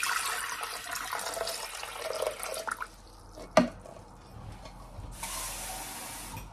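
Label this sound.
pouring water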